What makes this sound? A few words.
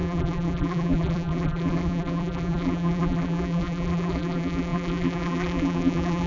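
truck engine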